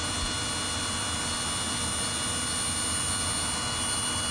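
DJI Avata 2 FPV drone's motors and propellers spinning at idle on the ground, a steady whir with a high whine: the throttle stick is still below the halfway point in normal mode, so the drone does not lift off.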